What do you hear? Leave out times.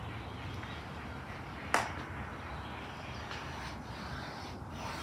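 Ducks quacking from the pond.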